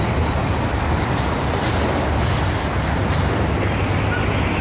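Steady low rumble of distant city traffic, with short faint high chirps recurring a few times a second.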